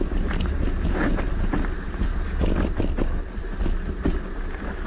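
Mountain bike ridden over a rough, narrow trail: the bike rattles and clatters with frequent irregular knocks from roots and bumps, over a steady low rumble of wind and handling noise on the camera microphone.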